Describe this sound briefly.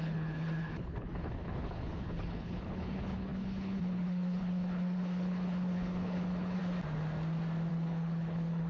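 Yamaha jet ski engine running at speed under a loud rush of wind and water, its note stepping up and down a few times with the throttle.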